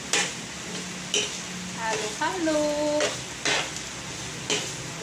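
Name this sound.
spatula stirring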